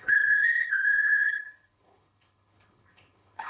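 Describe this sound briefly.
A parrot whistling one long, clear note that steps slightly up and back down.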